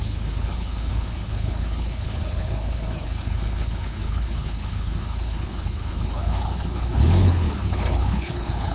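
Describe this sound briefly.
Yale forklift's engine running while it handles a pallet.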